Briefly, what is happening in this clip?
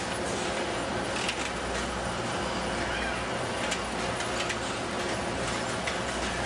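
Continuous loud machinery din of an automated muffin production line with a robotic pin depanner cell, a steady low hum under dense noise, with irregular sharp clicks scattered throughout.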